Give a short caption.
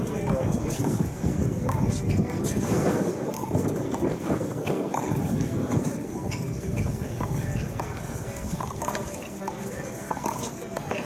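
Background chatter of several people talking at once, with scattered short sharp knocks.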